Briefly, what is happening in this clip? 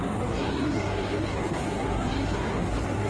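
Marker pen writing on a whiteboard, faint squeaks of the tip coming a few times over a steady background hiss.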